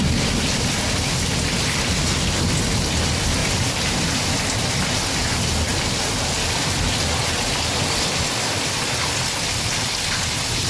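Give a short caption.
Steady rain pouring and splashing, with rolls of thunder rumbling low underneath.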